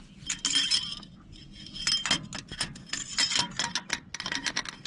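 A series of light metallic clinks and rattles, irregular and sharp, some ringing briefly, beginning about half a second in and coming thickest in the second half.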